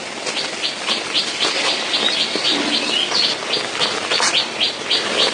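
Dry cement powder crumbling and sifting down through fingers into a plastic tub, a soft hiss with occasional sharp knocks of falling lumps. A bird chirps steadily in the background, short high chirps about four a second.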